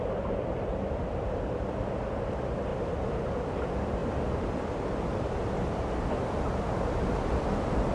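Steady road noise of a car driving, a continuous rumble of tyres and engine that cuts off abruptly near the end.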